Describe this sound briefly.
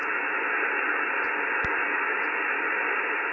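Icom IC-7300's speaker giving a steady hiss of 80 m band noise in LSB, the operator's S6 urban interference, as the VFO is tuned across the band.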